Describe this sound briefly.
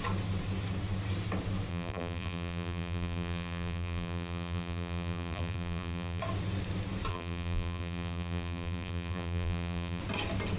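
Semolina-coated elephant foot yam slices sizzling in shallow oil in a nonstick pan on low heat. Scattered scrapes and taps come as a metal spatula and fork turn the slices, over a steady low hum.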